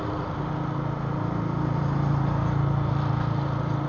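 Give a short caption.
Road traffic beside the course.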